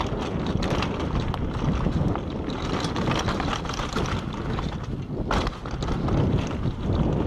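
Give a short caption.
Downhill mountain bike ridden fast over a dirt and root trail: heavy wind rush on the camera's microphone, knobby tyres rumbling on the dirt, and the bike rattling with frequent sharp knocks over bumps.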